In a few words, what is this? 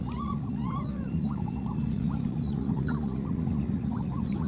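monkey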